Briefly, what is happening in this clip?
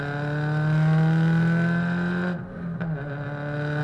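Subaru Impreza WRX STI's turbocharged flat-four engine heard through an aftermarket A.R.T. titanium exhaust while driving.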